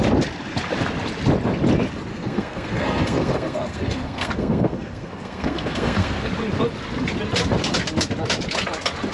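Wind buffeting the microphone over the sound of an offshore center-console boat on open water, with indistinct voices. A quick run of sharp clicks comes near the end.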